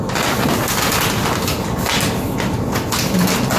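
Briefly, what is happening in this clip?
Wrapping paper rustling and crinkling as a folded paper gift bag is handled.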